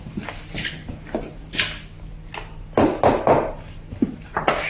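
Handling noises of someone moving about a workshop: scattered light knocks and scuffs, with a quick run of three louder knocks about three seconds in.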